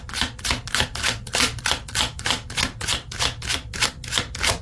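A tarot deck being shuffled by hand: a steady run of soft card slaps, about three a second.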